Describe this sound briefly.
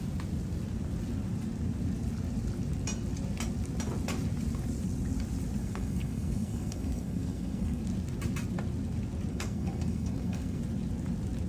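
Meat, nopales and onions sizzling on a flat-top griddle over a steady low rumble, with scattered clicks and scrapes of a metal spatula on the steel plate.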